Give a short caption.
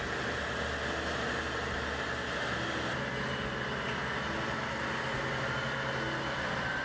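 Heavy-haul prime mover trucks running steadily on the road, with engine drone and traffic noise.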